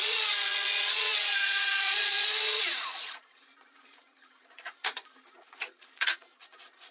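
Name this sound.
circular saw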